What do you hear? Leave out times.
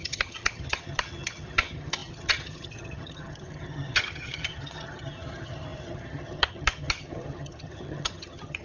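Brittle slabs of roasted fuller's earth (multani mitti) tapped with a small hammer and shifted by hand, giving quick runs of sharp clinking, cracking taps, over a steady low hum.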